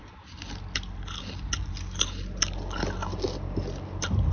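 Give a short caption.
Close-up of a person biting into and chewing crisp jujube fruits: irregular sharp crunches with wet chewing in between.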